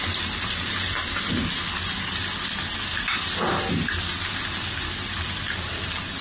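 Freshly added chopped onions and cumin seeds frying in hot oil in a karahi: a steady sizzle.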